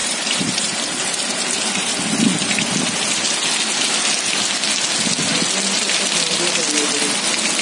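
Heavy monsoon rain pouring down steadily, an even, dense hiss of drops falling on trees and wet stone.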